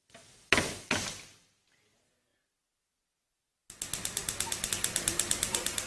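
A spatula knocking and scraping in a frying pan twice about half a second in. Then, after a silent gap, a fast, very even clicking, about eight clicks a second, lasting some three seconds.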